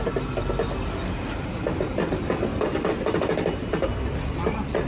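Damaru, the small two-headed hand drum, rattled in quick runs of taps, several a second, in bursts that grow busier in the second half.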